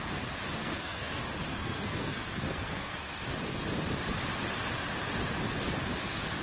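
Surf breaking and washing up a sandy beach, a steady rush, with wind buffeting the microphone.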